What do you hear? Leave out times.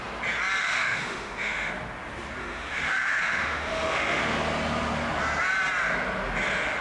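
Rooks cawing.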